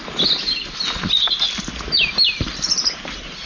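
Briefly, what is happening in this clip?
Small birds chirping and twittering outdoors in many quick short notes.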